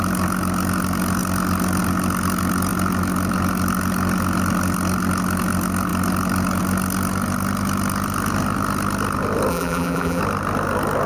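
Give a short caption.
P-51 Mustangs' Packard Merlin V-12 engines idling and taxiing with a steady, rhythmic throb.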